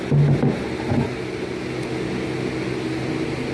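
A wooden pallet-board sign knocking against a wooden workbench as it is set down: a quick cluster of loud knocks about half a second in, then a lighter knock about a second in, over a steady background hum.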